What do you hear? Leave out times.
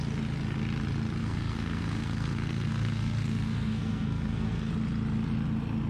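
Ride-on mower engine running steadily at low speed.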